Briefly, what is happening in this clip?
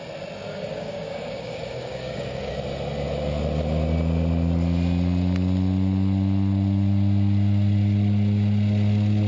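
Turbo Otter floatplane's turboprop engine running at low power.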